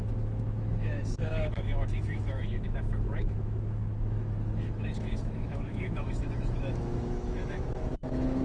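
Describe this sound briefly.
Ford Fiesta ST's turbocharged four-cylinder engine heard from inside the cabin, pulling hard through the gears: its pitch climbs, drops back at each shift and climbs again, several times.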